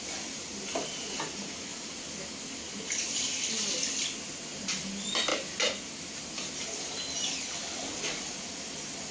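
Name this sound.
cooking pot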